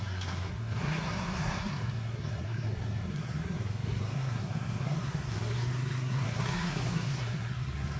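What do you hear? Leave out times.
Side-by-side UTV engine running under changing throttle while driving over rough ground, its pitch rising and falling, with occasional knocks and rattles from the machine.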